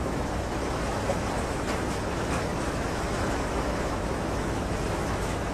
Wilhelm-Spiritus-Ufer, Bonn, Deutschland - Modern shipping Rhine
This recording was made on a rowing pier in the Rhine River in Bonn, Germany. A modern cargo ship with its turbine engine passes by.